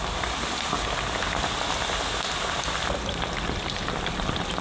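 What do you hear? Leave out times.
Coated chicken wings deep-frying in hot oil in a pot: a steady sizzling crackle thick with tiny pops.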